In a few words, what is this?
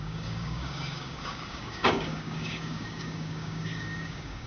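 engine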